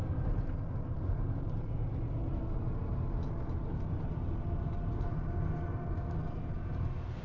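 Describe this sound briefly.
Vehicle engine running with a steady low rumble and a few droning tones.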